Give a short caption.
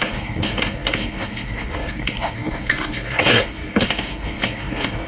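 Close-miked eating of spicy braised fish: irregular chewing and mouth smacks, with chopsticks and a spoon clicking against the dish. A faint steady high-pitched tone runs under it.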